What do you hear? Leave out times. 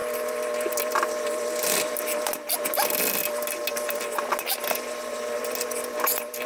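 Socket ratchet clicking and metal tools clinking while the cylinder head bolts are undone, in scattered clicks and short quick runs of clicks.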